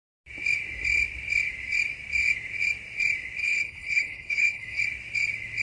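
A cricket chirping in a steady rhythm, about two and a half chirps a second, over a low electrical hum. It starts after a moment of silence.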